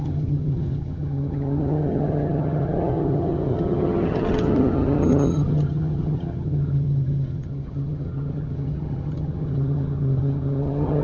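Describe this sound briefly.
Renault Mégane IV RS Trophy's turbocharged four-cylinder engine heard from inside the cabin under hard track driving. The revs climb and fall over and over as the manual car is pushed through the gears, lifted off and braked for corners, with a few short clicks along the way.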